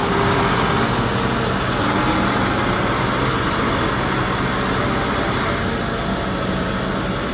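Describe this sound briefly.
Heavy farm machinery running steadily: a Fendt 1000 Vario tractor's big diesel and a potato cleanloader working together.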